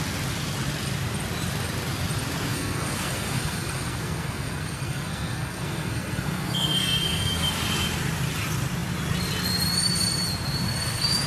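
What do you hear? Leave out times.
Steady traffic on a busy street crowded with motorbikes and cars, a continuous low drone of engines and tyres.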